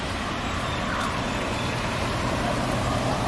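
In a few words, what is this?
vehicle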